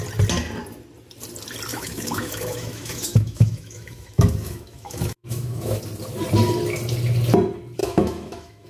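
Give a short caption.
Kitchen tap running into a stainless steel pot, with irregular splashing and the pot knocking as it is rinsed and handled.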